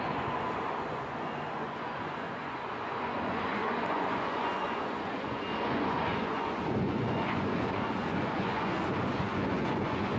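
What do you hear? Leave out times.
Airbus A320neo-family airliner with Pratt & Whitney geared turbofan engines climbing out at takeoff thrust.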